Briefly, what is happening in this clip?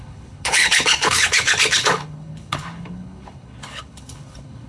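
DeWalt cordless drill/driver running in repeated short bursts, driving screws through steel ball-bearing drawer slides into a wooden cabinet side, with clicks and knocks of handling between the bursts.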